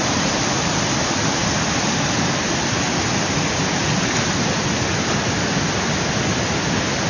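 Rushing water of a woodland stream, a steady even hiss without let-up.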